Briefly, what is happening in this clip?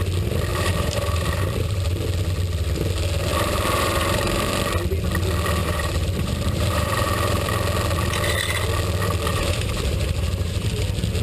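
ATV engines running steadily as the machines ride along a rough forest trail.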